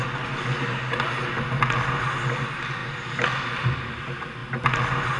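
Ice hockey play: skates scraping on the ice with several sharp clacks of sticks and puck, over a steady low hum in the rink.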